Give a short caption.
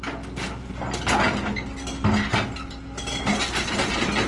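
An excavator tearing into the steel body of a scrap bulldozer: irregular creaking, scraping and clanking of metal, louder bursts a couple of times, over the excavator's steady engine.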